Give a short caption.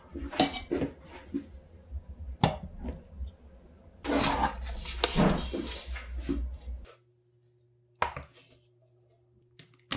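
Sticky clicks and crackles of a spatula working hot, foamed sugar syrup for tanghulu.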